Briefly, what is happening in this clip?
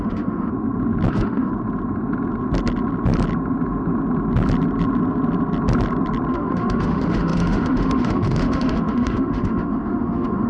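Riding noise from a moving bicycle.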